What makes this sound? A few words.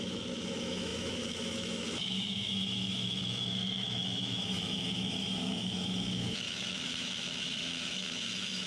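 angle grinder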